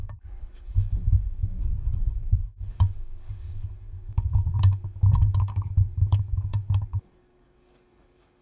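Handling noise from recording equipment being adjusted: irregular low bumps and rumbles with scattered sharp clicks, cutting off abruptly about seven seconds in.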